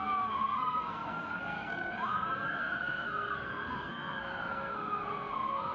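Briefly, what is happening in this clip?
Sirens of several fire engines on an emergency run: overlapping wailing sirens rising and falling out of step with each other.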